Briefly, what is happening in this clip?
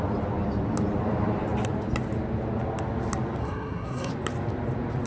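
Pickleball dink rally.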